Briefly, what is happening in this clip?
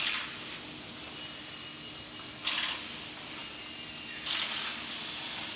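Fabrication-shop machinery noise: a steady hum.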